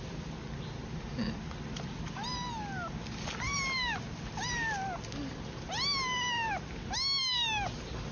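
A kitten mewing: five high, plaintive mews about a second apart, each rising briefly and then falling in pitch, the fourth and fifth the loudest. A single short knock comes before the mews begin.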